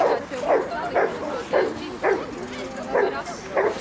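A small dog, a Jack Russell terrier, barking over and over in short yaps at about two a second while it runs an agility course.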